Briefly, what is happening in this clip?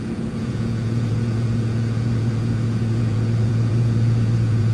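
Cessna 402C's twin turbocharged Continental six-cylinder piston engines and propellers droning steadily, heard inside the cabin.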